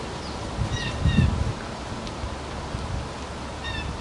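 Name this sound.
bird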